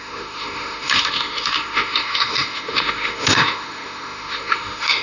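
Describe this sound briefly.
Typing on a computer keyboard.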